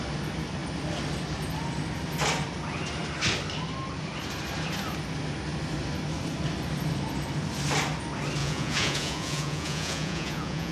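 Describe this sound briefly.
Automatic flatbread conveyor oven running with a steady low hum.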